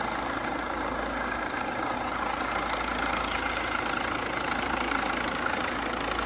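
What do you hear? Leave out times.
Airbus H135 helicopter's rotors and twin turbine engines running steadily as it comes in and descends to land.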